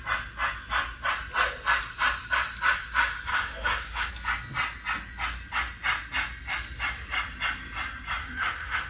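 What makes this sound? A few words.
model train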